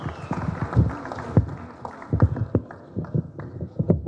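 Irregular knocks and footsteps, a few a second, from people moving about and getting up in a hall.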